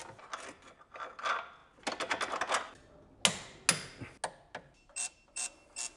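Sharp clicks and knocks of metal hand tools being handled and set down. Two louder knocks come about halfway through, then four evenly spaced clicks near the end.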